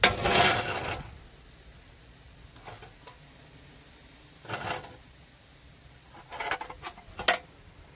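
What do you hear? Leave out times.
Thin aluminium oven baking pan being handled and set down on a tile floor.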